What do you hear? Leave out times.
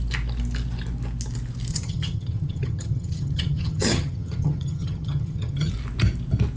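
Close-miked chewing and mouth smacking of a person eating fried chicken with her fingers: irregular wet clicks and smacks over a steady low hum.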